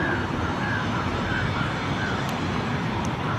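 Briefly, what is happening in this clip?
Steady road-traffic noise.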